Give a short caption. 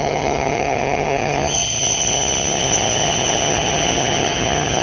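E7 series Shinkansen train pulling into the platform and braking.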